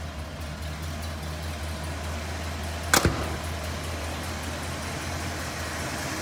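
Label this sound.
truck engine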